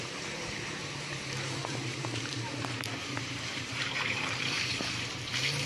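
Water running from a garden hose onto the soil at the base of a fruit tree, under a low steady hum, with one sharp click about two and a half seconds in.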